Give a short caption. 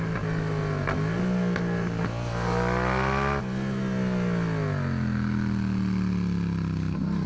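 Yamaha MT-07 motorcycle's 689 cc parallel-twin engine under way.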